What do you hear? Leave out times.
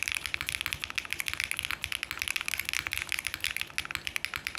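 Continuous typing on a Dots87 mechanical keyboard with Briny switches, a polycarbonate plate and GMK Oblivion keycaps.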